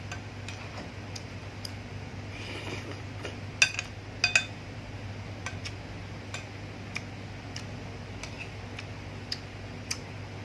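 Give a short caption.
Metal spoon clinking and scraping against a ceramic plate while scooping up rice, a scatter of sharp irregular clicks over a steady low hum.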